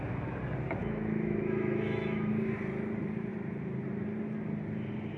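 A motor vehicle engine running steadily close by over busy street noise, its hum growing stronger about a second in.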